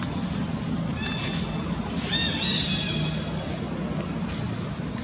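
Short, high-pitched animal calls over a steady low hum, the loudest run of calls about two to three seconds in.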